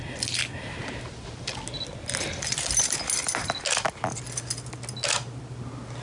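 Short bursts of metallic jingling from small metal pieces shaken by hand: a few quick shakes, then a busier run of jingling about two to three and a half seconds in, and one more near the end.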